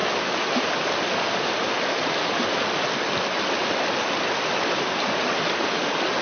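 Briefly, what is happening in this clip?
Shallow stream rushing over rocks through small rapids: a steady, unbroken rush of water.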